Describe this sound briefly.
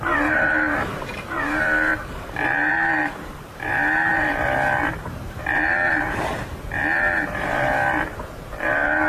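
Tamaraw (Mindoro dwarf buffalo) calls.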